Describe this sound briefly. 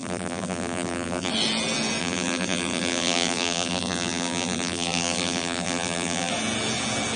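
Cordless T-blade hair trimmer running with a steady buzz and a thin high whine as it cuts close along the hairline around the ear.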